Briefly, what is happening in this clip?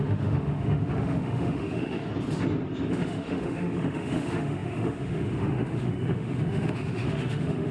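Chura (flattened rice) making machine running steadily: a loud, continuous mechanical noise, mostly low-pitched, without let-up.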